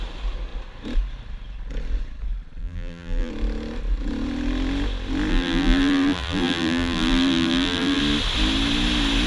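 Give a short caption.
Husqvarna FE 450 four-stroke single-cylinder dirt bike engine at full throttle at high speed, its pitch wavering with the throttle.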